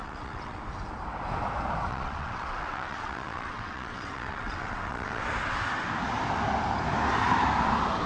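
A car passing on the highway, its tyre and engine noise swelling to a peak about seven and a half seconds in and then easing off, over a steady low rumble of wind on a moving bicycle rider's microphone.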